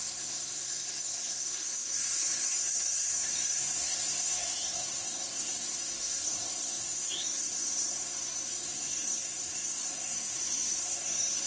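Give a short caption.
CopterX 450 Black Angel electric RC helicopter in flight: its motor and spinning rotors whine high and steady, the level swelling and dipping slightly as it moves about.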